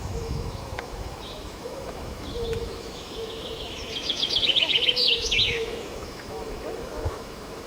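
A small songbird sings one short, fast trill of repeated high notes that step down in pitch, about three and a half seconds in, over faint outdoor background noise.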